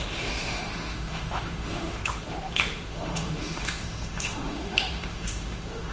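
Close-up chewing of cooked octopus, with wet mouth smacks and sharp clicks about twice a second.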